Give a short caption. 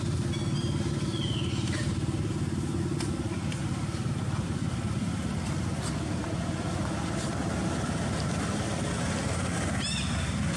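An engine runs with a steady low drone.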